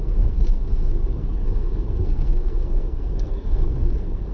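Steady low rumble of a car driving along a road, heard inside the cabin: engine and tyre noise.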